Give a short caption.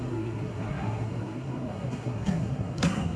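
Steady low rumble of traffic, with faint distant voices of players.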